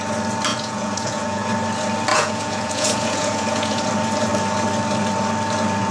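Electric meat grinder running steadily, a motor hum with a constant tone, grinding pork through a coarse 20 mm plate. A few short knocks sound over it, the sharpest about two seconds in.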